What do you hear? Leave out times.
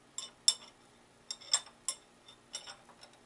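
Metal tooling being tapped and handled by hand.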